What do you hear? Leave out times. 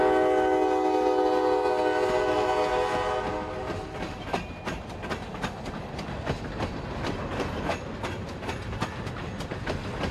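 RJ Corman diesel locomotive's air horn sounding the grade-crossing signal, two long blasts, a short one and a long one, over the low drone of its engine as it approaches and passes. After the horn stops, the tank cars roll by with a steady clickety-clack of wheels over the rail joints.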